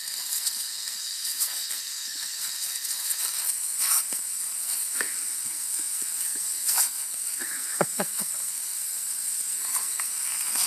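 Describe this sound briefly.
Garden hose spray nozzle hissing as its water jet sprays over ducks and into a plastic tray, with spattering of the water.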